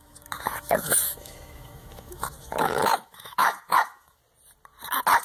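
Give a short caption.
Boston Terrier barking at its owner.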